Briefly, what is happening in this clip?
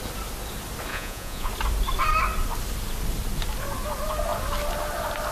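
Domestic chickens clucking.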